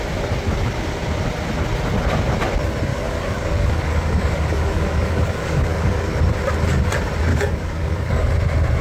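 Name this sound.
machine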